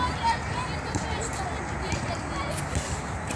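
Basketball bouncing on an asphalt court as it is dribbled: about five sharp bounces, spaced unevenly, less than a second apart, with faint voices in the background.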